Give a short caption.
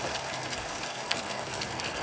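Bicycle riding along an asphalt path: a steady ticking, rattling mechanical hiss from the bike.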